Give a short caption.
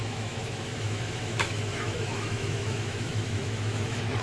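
A steady low mechanical hum.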